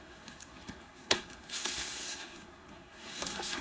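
Hands handling toy figures and their packaging: soft rustling in two short stretches, with one sharp tap about a second in.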